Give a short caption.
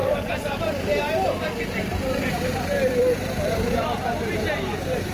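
Several people talking at once over a steady engine hum.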